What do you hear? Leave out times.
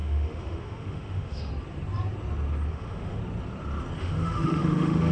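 Street traffic: a pickup truck driving past close by.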